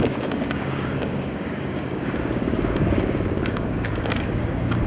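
Bicycle riding along a paved path: steady rolling noise with scattered light rattles and clicks.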